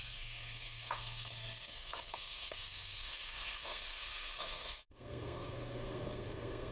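Chopped garlic sizzling hard in hot vegetable oil as it is tipped in and stirred, with a few light clicks in the first few seconds. About five seconds in the sizzle drops to a softer, steady hiss.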